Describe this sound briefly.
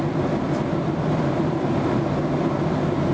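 Steady, loud cabin noise of a Ryanair Boeing 737 airliner in cruise: the hum of the jet engines and the rush of air over the fuselage, heard through the cabin window.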